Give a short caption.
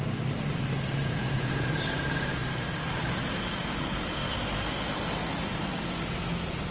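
Steady low rumble of road traffic, with a vehicle engine running and no break in the sound.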